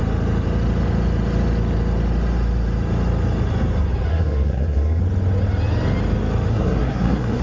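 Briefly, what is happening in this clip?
Quad bike (ATV) engine running steadily while under way.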